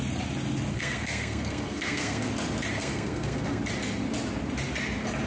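Cosmic Matrix hybrid bicycle's chain and rear derailleur, with the crank turned by hand and the bike upside down: the chain runs over the rear cassette with a steady whir, and there is a sharp click about once a second as the gears are shifted through to check the shifting.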